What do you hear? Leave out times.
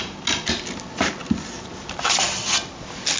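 Plastic CD jewel case being handled as a disc goes back in: a quick run of sharp clicks and snaps.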